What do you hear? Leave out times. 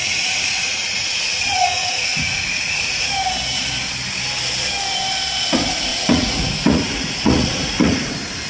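Hammer blows on the timber of a wooden boat hull under construction, in two runs of several sharp strikes.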